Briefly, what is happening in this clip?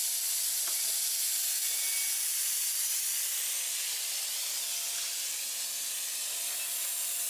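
Steady hiss of air from a laser cutting machine's running air and exhaust equipment.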